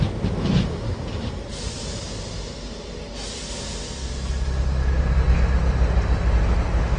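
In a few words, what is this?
train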